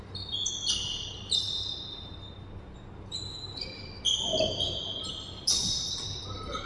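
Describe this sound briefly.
Basketball game in a large, echoing gym: sneakers squeak again and again on the hardwood court, with a ball bouncing now and then and faint players' voices in the distance.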